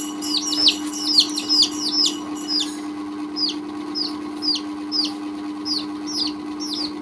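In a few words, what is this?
chick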